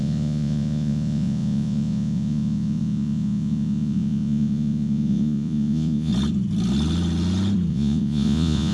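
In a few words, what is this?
truck engine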